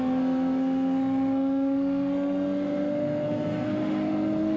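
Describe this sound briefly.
Nissan 370Z's 3.7-litre V6 through a straight-piped exhaust, at full throttle.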